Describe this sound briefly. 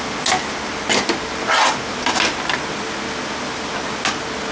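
Orange plastic quick-release bar clamps being released from an aluminium lure mould and set down on a table.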